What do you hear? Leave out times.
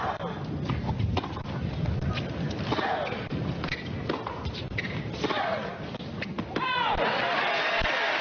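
Tennis rally on a hard court.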